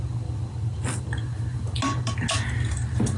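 A person chewing and swallowing a mouthful of dry chocolate bean-paste cake and taking a drink from an insulated tumbler, with several sharp clicks.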